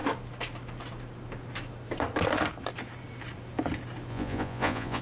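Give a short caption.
Scattered clicks, taps and rustles of small objects being handled and moved about.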